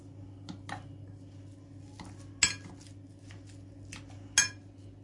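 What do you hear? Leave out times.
Metal potato masher working boiled potatoes in a bowl, its wires clinking and knocking against the bowl at an irregular pace.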